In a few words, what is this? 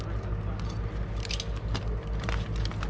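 climbing gear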